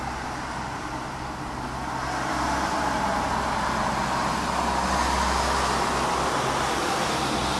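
Road traffic: a passing vehicle's noise grows louder about a third of the way in and then holds steady.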